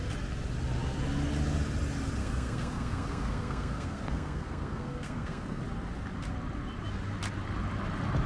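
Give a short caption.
Road traffic: motor vehicles passing close by.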